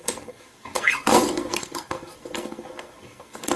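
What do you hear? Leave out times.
Budgie scrabbling and pecking about the seed-strewn cage floor, knocking its toys, in irregular bursts of scratching and rattling with a few sharp knocks.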